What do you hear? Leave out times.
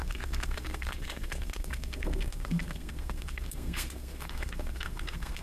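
Many small clicks and scratches of food packaging and utensils being handled, over a steady low hum.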